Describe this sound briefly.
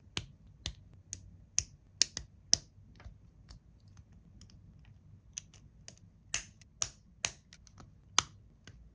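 Toy packaging being handled and opened.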